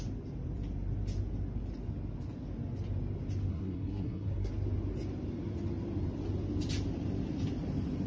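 Steady low hum inside a Vande Bharat Express train coach, with light footsteps about twice a second as someone walks down the aisle.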